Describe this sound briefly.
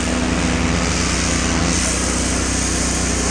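Gas pressure washer running steadily, its small engine under the hiss of a turbo-tip spray blasting dirt and paint off a concrete foundation.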